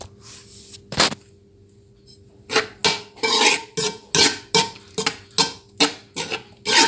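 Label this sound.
utensil on bowl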